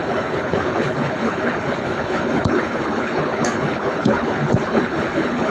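Five sharp, irregularly spaced clicks over a steady faint hiss, the loudest about two and a half seconds in. They are input clicks made while drawing straight lines on an on-screen whiteboard.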